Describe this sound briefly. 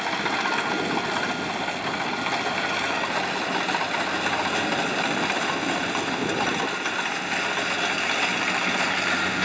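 Kubota DC-70 rice combine harvester running steadily as it harvests: its diesel engine and threshing machinery make a continuous mechanical din.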